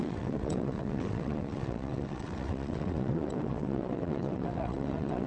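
Steady, low rushing noise of wind buffeting the camcorder microphone outdoors, with rustling of grain stalks as the camera moves through the crop; a man's voice starts right at the end.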